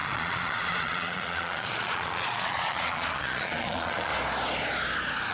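Four-engine propeller bomber, a B-29 Superfortress, flying low overhead: the loud, steady drone of its radial piston engines and propellers.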